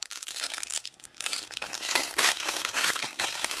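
Plastic wrapper crinkling as a small Funko figure is pulled out of a cardboard advent-calendar compartment and unwrapped. The first second or so is quiet, then a dense run of crackles starts about one and a half seconds in.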